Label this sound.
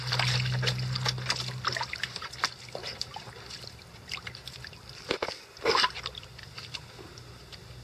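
water splashing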